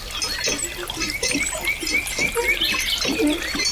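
Thin stream of water falling from a small pipe onto a chute and into a shallow model pond, trickling and splashing with irregular little plops.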